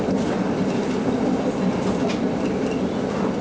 Old model tram.
Tech Note : Olympus LS5 Internal microphones.
Région de Bruxelles-Capitale - Brussels Hoofdstedelijk Gewest, België / Belgique / Belgien, 19 May 2022